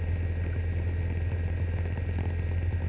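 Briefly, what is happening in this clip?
Cessna 172's piston engine and propeller heard from inside the cabin, a loud steady drone.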